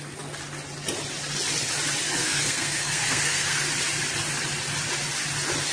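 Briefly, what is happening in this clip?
Breaded chicken pieces shallow-frying in hot oil in a nonstick pan.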